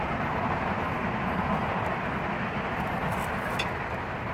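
Long eggplants being turned with metal tongs on a gas grill, the tongs clicking briefly a couple of times about three and a half seconds in, over a steady rushing noise.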